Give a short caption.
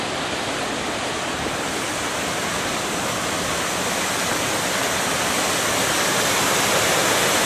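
Water rushing over a small weir beneath a stone bridge.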